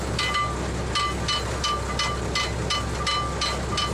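Ship's cargo crane running steadily with a low engine hum, overlaid by quick, slightly irregular metallic clinking about three or four times a second.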